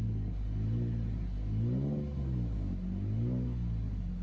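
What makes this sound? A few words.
truck exhaust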